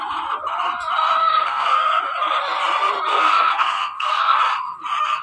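A large flock of white layer hens calling all at once: a dense, continuous chorus of overlapping clucks that starts abruptly and dips briefly near the end.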